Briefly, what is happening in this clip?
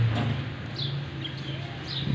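A bird chirping over low background noise.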